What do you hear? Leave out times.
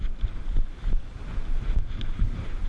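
Wind rumbling on a worn action camera's microphone, broken by irregular thumps of footsteps as the wearer walks over rock and sand.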